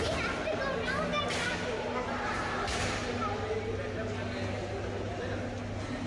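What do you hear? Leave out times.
Indistinct chatter of people in a busy lobby, over a steady low hum.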